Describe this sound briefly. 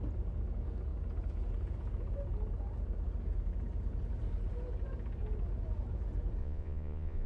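Steady deep rumble of wind buffeting the microphone on the deck of a moving cruise ship, with the low hum of the ship's engine under it.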